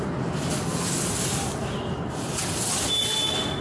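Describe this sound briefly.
Short-handled grass broom sweeping a paved floor: repeated brushing swishes, stroke after stroke.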